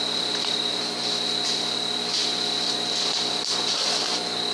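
Night insect chorus of crickets: a steady high-pitched trill, with a faint low hum underneath and a few sharp clicks, the loudest about three and a half seconds in.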